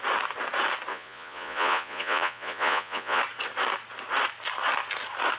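Chunks of ice coated in matcha powder being chewed with the mouth closed: a quick series of crisp crunches, about two a second, with a short pause near the start.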